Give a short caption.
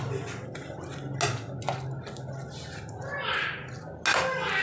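A metal spoon clinking and scraping against a bowl as chopped fruit with cream is stirred: irregular sharp clinks throughout.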